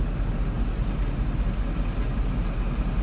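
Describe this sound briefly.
Steady low rumble.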